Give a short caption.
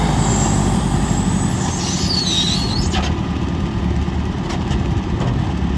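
JCB wheel loader's diesel engine running under working load, its level swelling and easing several times.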